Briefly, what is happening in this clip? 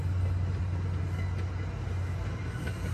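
MBTA commuter rail train rolling past with a steady low diesel drone and rumble, growing louder as the locomotive pushing at the rear of the coaches draws near.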